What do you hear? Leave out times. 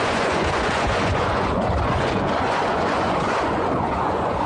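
Loud, steady wind rushing and buffeting over the microphone of a moving motorcycle, with the bike's road noise mixed in.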